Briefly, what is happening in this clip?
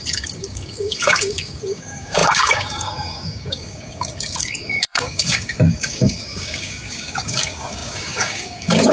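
Small, irregular splashes and drips of water as a floating mesh fish cage is handled from the side of a boat.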